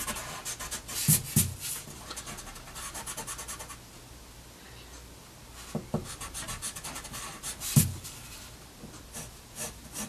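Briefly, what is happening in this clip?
Pencil eraser rubbing back and forth on drawing paper, and a graphite pencil scratching lines on the paper, with a few short, louder scrapes along the way.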